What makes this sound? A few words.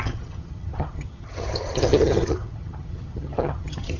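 slurping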